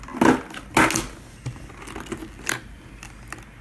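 Hard plastic lid of a toy case being pried open: a short rasp, then a loud, sharp plastic snap about a second in, and a softer click later.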